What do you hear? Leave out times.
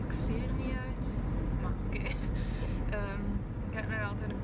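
A woman's voice, talking or singing, over the steady low rumble of a car heard from inside the cabin.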